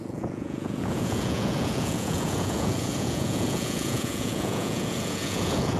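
Motorcycle riding at road speed: the engine running steadily under heavy wind noise buffeting the microphone, a little louder from about a second in.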